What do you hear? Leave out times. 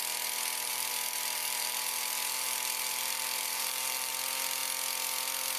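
Gas-powered blender's small two-stroke engine running at a steady high speed, blending a drink in its jar.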